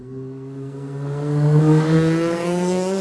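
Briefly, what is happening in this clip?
Three competition cars in turn accelerate hard up a hill-climb road and pass close by, each engine rising in pitch as it revs and gets louder. The first two are cut off abruptly.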